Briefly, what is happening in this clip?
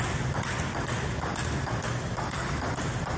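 Table tennis rally.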